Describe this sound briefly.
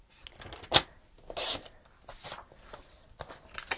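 Paper trimmer cutting patterned cardstock.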